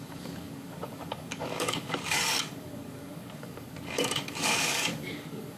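Rotary telephone dial turned and released twice. Each time a few clicks are followed by a short whirr as the finger wheel spins back, sending its pulses, here for the digits 1 and then 2.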